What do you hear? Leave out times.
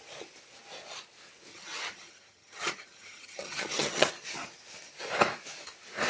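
Rustling and rubbing of a baby stroller's quilted seat padding and nylon cover being handled, in irregular bursts, with a few short clicks.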